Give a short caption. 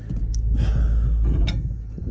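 Steel tyre lever and locking pliers clicking and scraping against a plough land wheel's rim as the tyre bead is worked back on: a few short, sharp metal clicks and a brief scrape over a steady low rumble.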